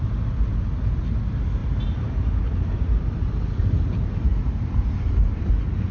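A car driving along a street, heard from inside with a side window open: a steady low rumble of road and wind noise.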